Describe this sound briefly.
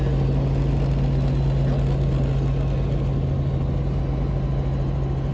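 Helicopter in flight: a loud, steady drone of rotor and engine with a strong constant low hum underneath.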